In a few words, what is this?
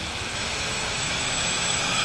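model airplane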